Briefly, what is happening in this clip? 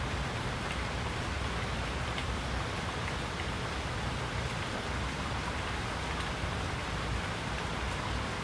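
Steady rain falling: an even hiss with scattered sharp ticks of individual drops.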